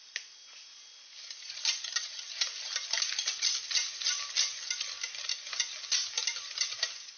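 Wire balloon whisk beating a wet egg-yolk and mashed-banana batter in a glass bowl, its wires ticking against the glass about four times a second. The whisking starts about one and a half seconds in and stops shortly before the end.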